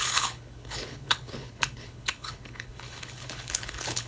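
A clear plastic snack bag crinkling as it is handled, loudest in a burst in the first half second, with scattered crisp crunches as crunchy puffed snack balls are chewed.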